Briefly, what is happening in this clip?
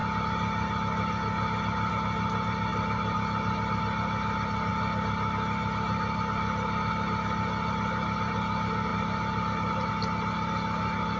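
Steady hum of a small electric motor running at constant speed, with a continuous high whine over a low drone.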